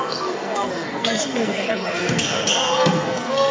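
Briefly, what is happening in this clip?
Basketball game in a gym: sneakers squeaking on the hardwood, the ball bouncing, and spectators' voices, all echoing in the hall.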